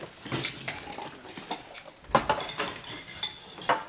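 Dishes and cutlery clattering and clinking: a string of sharp knocks, some with a short ringing, the loudest a little over two seconds in.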